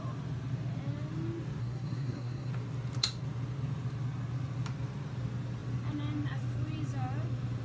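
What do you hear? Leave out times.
A steady low machine hum.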